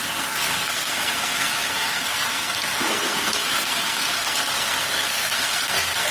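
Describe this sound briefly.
Pork, potatoes, carrots and onion sizzling steadily as they are stir-fried in a pot and turned with wooden chopsticks.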